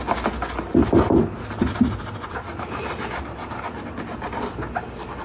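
A hand rubbing and pressing a rub-on transfer down onto a textured lampshade, making soft scratchy rubbing sounds. A few louder strokes come about half a second in, then quieter rubbing.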